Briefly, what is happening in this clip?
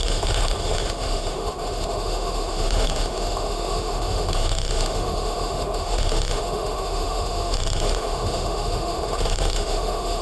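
Bicycle rolling over stone paving and cobbles: steady tyre and rattle noise with scattered knocks, heard close up from a camera mounted low on the bike.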